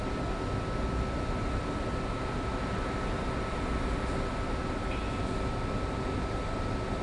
中山區康樂里, Taipei City - air conditioning noise
Building air conditioning noise